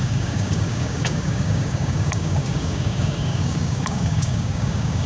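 Steady low rumble, like distant motor traffic, with a brief sharp tick every second or so.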